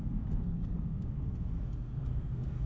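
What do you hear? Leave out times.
Steady low rumble of a car's engine and tyres heard from inside the cabin while driving slowly through town, with faint regular ticks.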